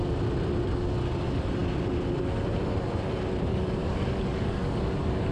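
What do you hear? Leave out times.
Yamaha Banshee's twin-cylinder two-stroke engine running under way across rough ground.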